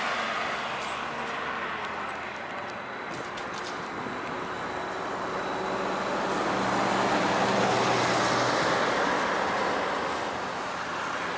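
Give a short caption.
Trolleybuses passing in street traffic.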